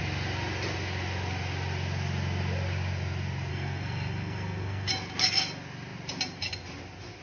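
A low steady hum, then a few sharp clinks of kitchenware, a pair a little over four and a half seconds in and a couple more about a second later.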